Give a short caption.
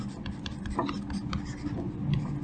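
Stylus scratching and tapping on a tablet's writing surface as words are handwritten: an irregular string of short, light clicks and scrapes.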